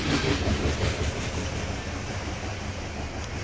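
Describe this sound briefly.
Freight train of tank cars rolling past close by near track speed: steady heavy wheel rumble and rail clatter, with a few brief high wheel squeals.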